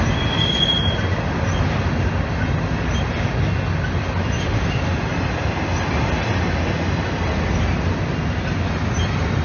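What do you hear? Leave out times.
A train rolling past with a steady rumble of steel wheels on rails.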